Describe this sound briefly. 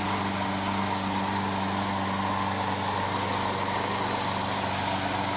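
190cc Briggs & Stratton single-cylinder mower engine running steadily at full speed just after an electric start.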